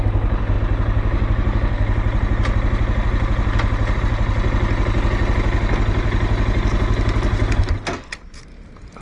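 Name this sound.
motorcycle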